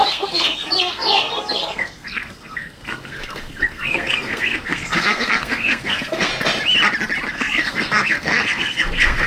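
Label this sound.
duck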